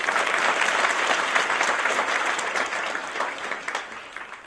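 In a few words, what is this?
audience applause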